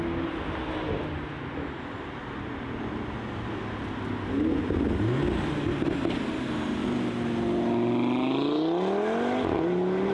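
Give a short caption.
Audi RS6 C7 Performance's twin-turbo V8 through an Akrapovic exhaust, revving and accelerating hard, the pitch climbing and dropping back at each gear change.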